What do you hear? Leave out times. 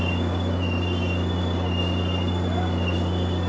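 Steel wheels of passenger cars squealing against the rails as the train rolls slowly.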